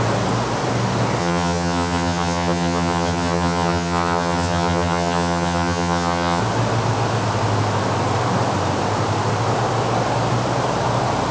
wind in leaves, birds and distant traffic from south-western highway
Argyle WA, Australia, 21 November 2009